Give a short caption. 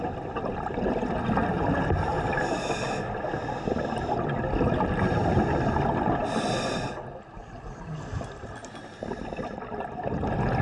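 Scuba breathing underwater.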